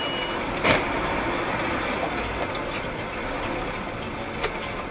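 Loud, steady motor-vehicle engine and road noise. A short high beep sounds at the start, a sharp knock comes about a second in, and a fainter knock comes near the end.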